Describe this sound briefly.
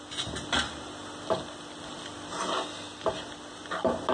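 Kitchen utensils knocking and scraping against a cooking pan in several separate clatters.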